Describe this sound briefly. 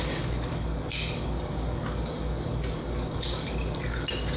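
Close-up wet mouth sounds of eating garlic butter clams: a few sharp lip smacks and slurping clicks while chewing the clam meat.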